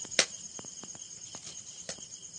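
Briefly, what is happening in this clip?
Crickets chirring steadily in a high, finely pulsing drone, with a few sharp clicks over it.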